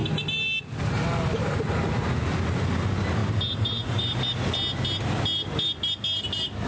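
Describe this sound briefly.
A dense stream of touring motorcycles riding past close by, many engines running together, with horns tooting.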